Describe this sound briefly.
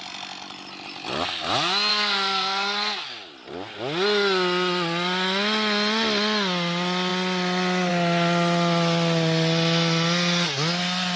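Husqvarna 560XP two-stroke chainsaw cutting into a tree trunk at full throttle during felling cuts, its pitch sagging and recovering as the chain bites.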